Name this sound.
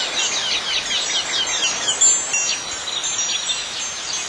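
wind chime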